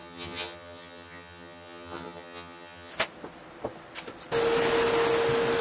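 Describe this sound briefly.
Irregular clicks and knocks of metal F-clamps and bar clamps being set and tightened on a wooden glue-up, over a faint steady hum.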